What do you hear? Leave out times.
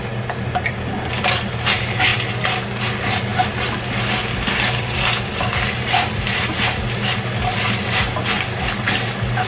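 A spatula stirs and scrapes crisp-fried dried whitebait strips through thick gochujang sauce in a pan.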